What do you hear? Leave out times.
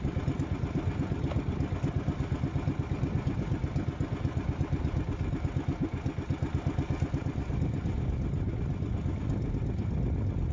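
Small fishing boat's engine running steadily with a fast, even putter.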